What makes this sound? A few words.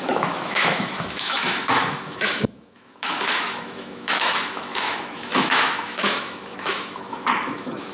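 dog chewing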